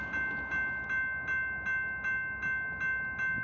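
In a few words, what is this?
train horn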